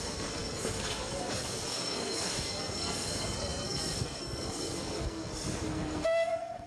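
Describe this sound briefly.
Queensland Railways A10-class steam locomotive No. 6 running, heard loud from its footplate.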